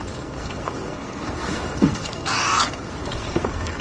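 Fishing-trap net being hauled over the side of a small boat: short splashing bursts of water, a dull knock against the boat about two seconds in and a sharp click near the end, over wind noise.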